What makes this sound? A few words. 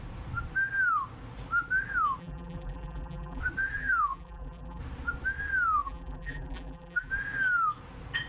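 whistle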